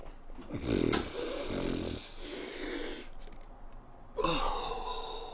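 A man snorting lines of powder up his nose: a long hard sniff about half a second in, then a shorter sniff with a breathy, voiced gasp near the end.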